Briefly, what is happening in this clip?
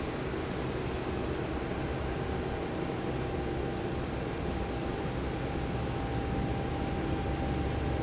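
IAE V2500 turbofan engine of an Airbus A320 running after start.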